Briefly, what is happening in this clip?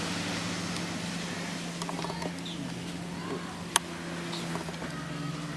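Steady drone of a motorboat engine over the hiss of surf and wind.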